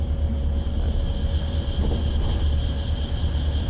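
Cabin noise inside a coach bus driving at speed: a steady low engine and road rumble with a faint steady high whine over it.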